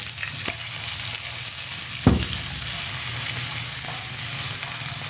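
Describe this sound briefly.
Ground garlic-and-turmeric spice paste sizzling steadily in hot oil in a nonstick pan with Indonesian bay leaves and lemongrass, stirred with a silicone spatula. The paste is being sautéed until the raw turmeric smell cooks off.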